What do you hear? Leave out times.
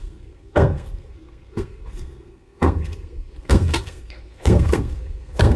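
Long wooden pestle pounding steamed sticky rice in a hollowed-log wooden mortar.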